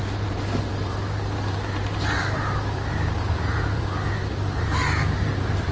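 Several short bird calls, the clearest about two and four and a half seconds in, over a steady low hum, with a single sharp click just after the start.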